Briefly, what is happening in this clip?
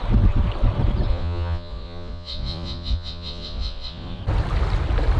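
Riverside outdoor sound: a low, uneven rumble of moving water and wind on the microphone.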